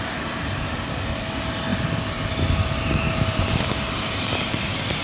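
Boeing 777 jet engines running at taxi power: a steady rushing noise with a faint steady whine that stops near the end. Gusty low noise swells between about one and a half and three and a half seconds in.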